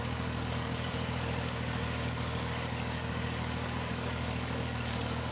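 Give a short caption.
Single-cylinder diesel engine of a xe cày farm truck running steadily at an even pitch.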